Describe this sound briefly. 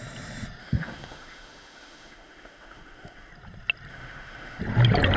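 Scuba regulator breathing underwater.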